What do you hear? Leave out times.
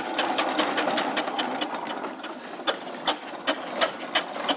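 Ruston Proctor steam traction engine under way.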